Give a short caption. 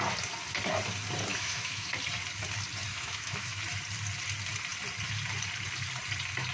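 Sliced shallots, garlic and bird's-eye chillies frying in a little oil in a non-stick wok: a soft, steady sizzle.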